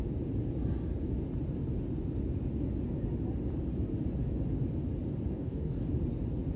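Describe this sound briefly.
Steady jet engine and airflow noise of an airliner heard inside the cabin as it circles on approach to land, a deep even rumble with a faint steady hum.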